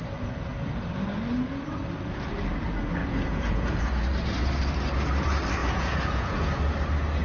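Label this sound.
engine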